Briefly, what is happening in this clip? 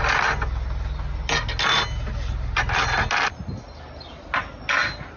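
Glass bowls and drinking glasses set down one by one on a wooden tabletop: a string of separate knocks and clinks, some with a short glassy ring.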